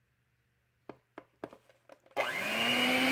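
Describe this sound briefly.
A few short knocks as the stick blender goes into the plastic cup.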